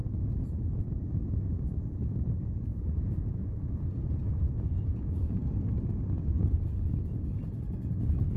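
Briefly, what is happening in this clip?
Car driving up a winding mountain road, heard from inside the cabin: a steady low rumble of engine and tyre noise.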